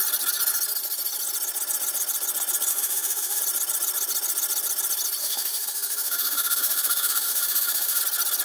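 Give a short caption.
Sharpening stone in a toohr #2 guided-rod sharpener being stroked back and forth along the edge of a clamped steel chef's knife.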